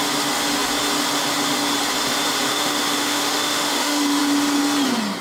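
Countertop blender running steadily, puréeing cooked cranberry salsa. About five seconds in it is switched off and the motor winds down, its pitch falling as it fades.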